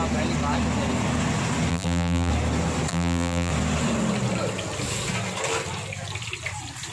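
A motor vehicle's engine drones at a steady low pitch and fades away about four seconds in, over a steady hiss of street noise, with a couple of sharp clicks.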